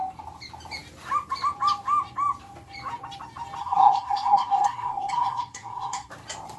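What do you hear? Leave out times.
Zebra doves (perkutut) cooing in an aviary.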